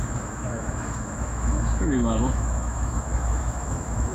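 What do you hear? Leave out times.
A steady, unbroken high-pitched insect drone, with faint distant voices now and then.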